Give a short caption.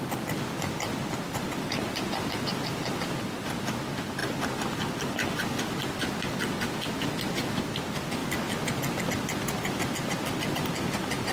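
A barbed felting needle stabbing rapidly into a wool ball over a foam pad.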